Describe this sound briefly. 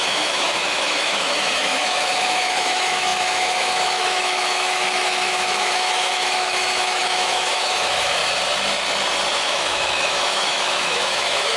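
Electric machine polisher running steadily at one speed, a constant motor hum under the hiss of its foam pad working the car's paint.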